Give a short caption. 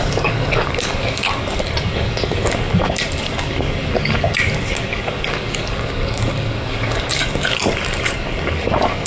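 Close-miked chewing of forkfuls of spaghetti: wet mouth sounds with many short, sharp clicks scattered throughout.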